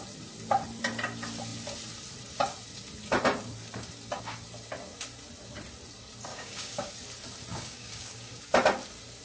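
Food sizzling in a frying pan while a cooking utensil stirs it, with scattered light clicks and scrapes against the pan. Two louder double knocks of the utensil on the pan come about three seconds in and near the end.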